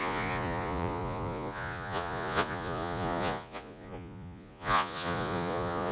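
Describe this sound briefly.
Skateboard on concrete: wheels rolling.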